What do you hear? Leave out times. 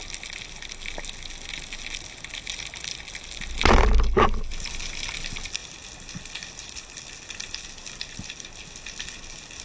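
Underwater ambience picked up by an action camera in a waterproof housing.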